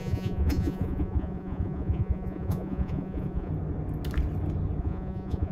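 Thick beef halim being ladled from a pan into a terracotta pot: faint soft squelching plops of the porridge, with a few light clicks of the ladle against the pot and pan.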